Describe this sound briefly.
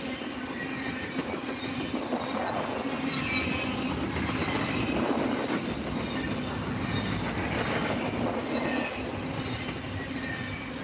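Double-stack container freight train's well cars rolling past: a steady, loud rumble and clatter of steel wheels on rail, with short high-pitched wheel squeals scattered throughout.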